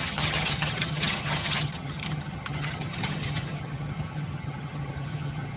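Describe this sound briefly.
Tomato soup bubbling at the boil in a frying pan, with tongs stirring through it, over a steady low hum.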